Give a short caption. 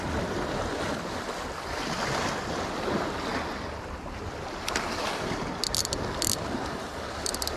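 Sea waves washing against shoreline rocks, with wind buffeting the microphone.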